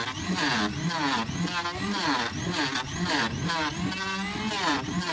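Handheld electric power planer cutting along a hard kikar (acacia) boat frame, run in short passes. Its motor pitch dips and recovers about twice a second as each pass bites into the wood.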